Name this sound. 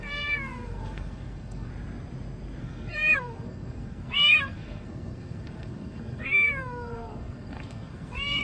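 cat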